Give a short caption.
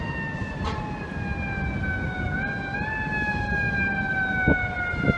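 FDNY ladder truck siren wailing slowly up and down over the truck's engine rumble.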